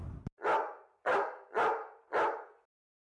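A dog barking four times, short sharp barks about half a second apart.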